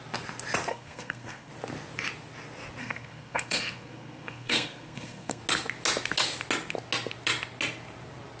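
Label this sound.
clicks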